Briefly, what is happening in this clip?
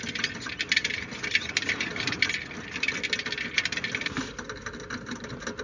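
Degu calling: a long run of rapid high-pitched chirps and squeals.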